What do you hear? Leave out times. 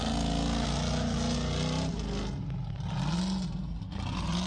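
Off-road race car's engine revving up and down over and over as it climbs a steep rocky slope, with a few brief dips in the sound.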